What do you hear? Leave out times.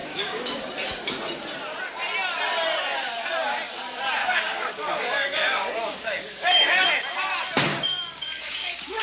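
Kitchen sounds: dishes clinking in a washtub with a few sharp knocks, over food sizzling in a frying pan.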